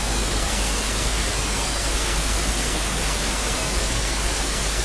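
Steady, even hiss with a low hum underneath, unchanging throughout, like running water or a light breeze.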